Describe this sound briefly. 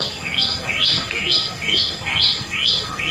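Bird calls.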